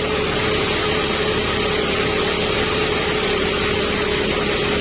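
A steady mechanical hum and hiss with one constant mid-pitched tone.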